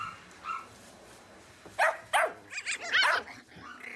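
Puppy barking: two sharp barks about two seconds in, then a quick run of high-pitched yips and whines.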